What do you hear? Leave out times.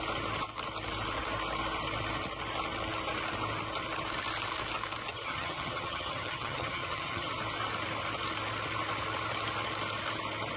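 The small electric hydraulic pump of a scale model CAT 950M wheel loader whirs steadily, with many sharp clicks and gravel rattling as the bucket tips its stones into a model screening plant.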